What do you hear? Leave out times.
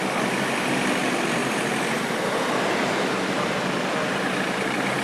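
Road traffic: a slow line of cars and camper vans moving past close by with engines running, with indistinct voices of passers-by in the background.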